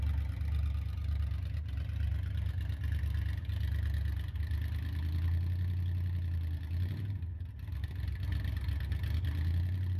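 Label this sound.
truck engine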